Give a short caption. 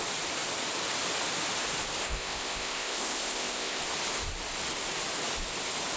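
Irrigation water spilling through the notches of a concrete diversion weir into the canal below, a steady rushing of falling water.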